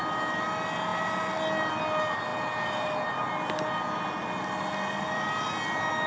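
Electric power system of an FRC Foamies Alpha Jet MK2 foam RC plane in flight: a Power Up 450 2200kv brushless outrunner motor spinning an APC 6x4 propeller, giving a steady whine whose pitch steps slightly up and down.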